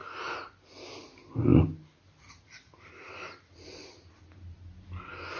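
A person breathing heavily close to the microphone, with a string of noisy breaths about every half second to a second. One louder, deeper breath or handling bump comes just under two seconds in.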